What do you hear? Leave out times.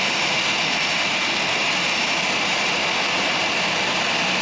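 Boeing 757-200 jet airliner landing.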